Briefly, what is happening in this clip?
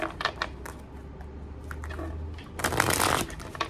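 A deck of tarot cards being shuffled by hand, overhand: scattered short snaps and taps of cards.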